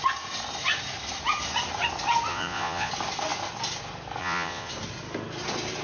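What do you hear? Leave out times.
Several dogs barking and yelping in short calls, over and over, with a few dull thumps among them.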